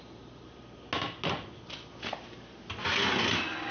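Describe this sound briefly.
Kitchen handling clatter.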